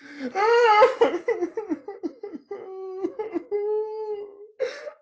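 A man's exaggerated, theatrical sobbing and wailing in a high-pitched voice: choppy broken sobs at first, then longer drawn-out wails.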